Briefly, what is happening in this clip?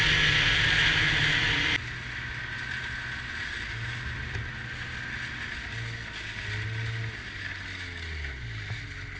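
Snowmobile engine and track running along a trail at speed, with a steady rushing hiss, the engine pitch rising and falling with the throttle.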